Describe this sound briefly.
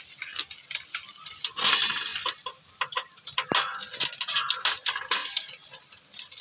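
Screwdriver and fingers working on a cassette radio's plastic cabinet and circuit board: irregular clicks, taps and short scrapes of plastic and metal.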